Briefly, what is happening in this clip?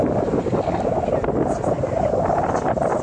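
Wind buffeting the microphone: a steady, gusting rush.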